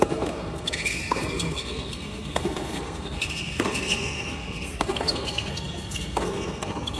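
A tennis serve and rally on an indoor hard court: about six sharp racket-on-ball hits roughly a second apart. Between the hits, shoes squeak on the court surface.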